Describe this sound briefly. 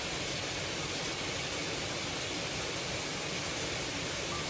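Steady, even hiss that does not change in level, with a few faint short high peeps here and there.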